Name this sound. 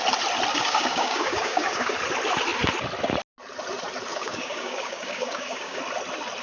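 stream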